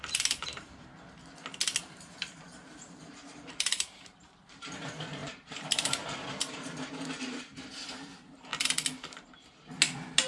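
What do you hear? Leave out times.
Socket ratchet clicking in irregular short runs as a rear-set saver bolt on a Honda Grom is wound in and tightened, with small knocks of metal tools between the runs.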